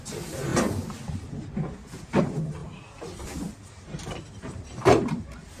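Three separate scuffing knocks, about a second, two and a half and five seconds in, with faint room noise between.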